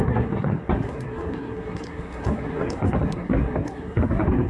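Aerial firework shells bursting in quick succession over water: a dense string of deep booms that rumble like thunder, loudest near the end.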